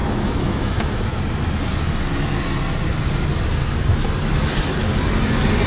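Car driving in traffic, heard from inside the cabin: steady engine and road noise, growing a little louder near the end.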